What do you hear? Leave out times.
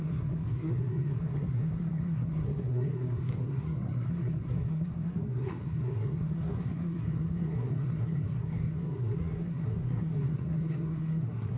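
Engines of an Austal-built high-speed ferry running at cruising speed, heard from inside the passenger cabin as a loud, steady low drone.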